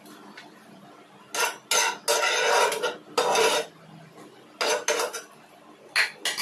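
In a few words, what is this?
spatula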